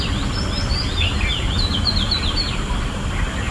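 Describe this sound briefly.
Outdoor ambience: birds chirping in several quick runs of short high notes, over a steady low rumble and a faint steady high tone.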